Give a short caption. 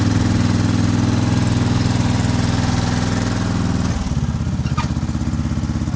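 Lawn tractor engine running steadily under load as the tractor pushes a plywood plough blade through snow.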